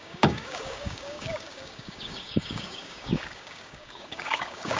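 Kayak paddle dipping and splashing in calm river water, several uneven strokes, the first about half a second in the loudest.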